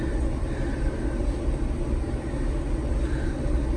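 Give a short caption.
Steady low background rumble and hum, with no distinct sounds standing out.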